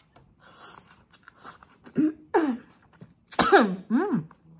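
A woman coughing about four times in quick succession in the second half, after a few soft chewing and crunching noises. The coughing comes right after she calls her chili-laced mouthful spicy.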